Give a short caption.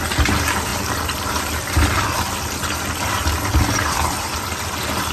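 Silicone spatula stirring penne through thick creamy tomato sauce in a pan.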